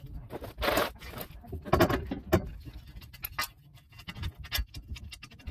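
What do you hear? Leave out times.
Irregular scraping, rustling and clicking of a person shifting about and handling tools and pipe fittings in a cramped crawlspace.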